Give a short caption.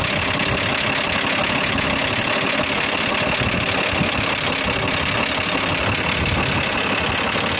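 Turbodiesel engine of an off-road 4x4 idling with the bonnet open, a steady even clatter.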